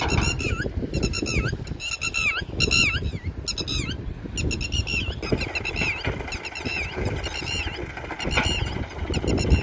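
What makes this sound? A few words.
chirps and tractor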